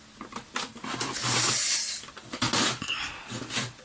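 DVD drive's metal casing scraping against the PC case as it is slid into the drive bay, a bit over a second long, then a sharp knock and a few smaller clicks as it is pushed home.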